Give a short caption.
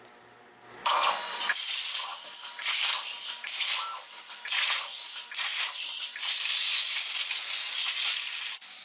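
CNC plasma cutter torch cutting sheet steel: a harsh hiss of air and arc.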